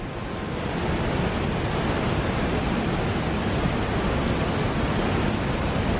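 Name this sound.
waterfall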